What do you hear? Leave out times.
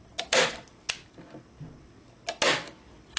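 Hand stapler driving staples through thin plywood gussets into a wooden wing rib.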